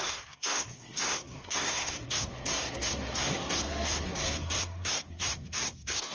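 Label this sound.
grain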